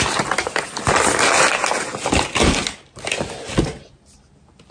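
Gift-wrapping paper being torn and crumpled as a present is unwrapped. The crackling is dense for about three seconds, with one louder crackle near the middle, then two brief rustles before it goes quiet.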